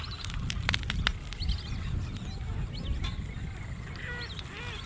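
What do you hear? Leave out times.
Birds calling over and over, with duck-like quacks among them, over a steady low rumble.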